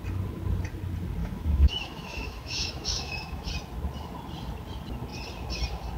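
A small bird chirping faintly in quick, high runs, about two seconds in and again near the end.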